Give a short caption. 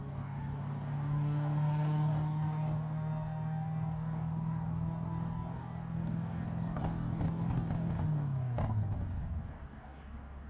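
Car engine heard from inside the cabin, running steadily at low revs.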